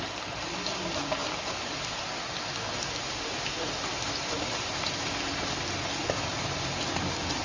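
Freshly added raw green plantain slices deep-frying in a pot of hot oil: a steady, dense sizzle with constant fine crackling.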